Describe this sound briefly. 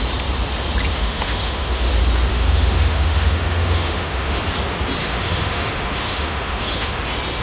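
Rain dripping: scattered single drops tick into standing water and off the roof edge over a faint, steady high-pitched chirring of insects.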